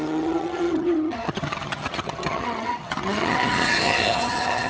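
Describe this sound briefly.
Citroën Saxo rally car's engine revved hard and let off again and again as it is thrown around a tight course, the pitch climbing and falling with each burst of throttle.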